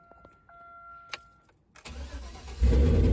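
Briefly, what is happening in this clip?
A Chevrolet Silverado pickup's dashboard chime beeps repeatedly.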